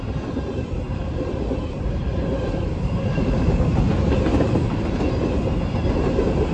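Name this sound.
freight train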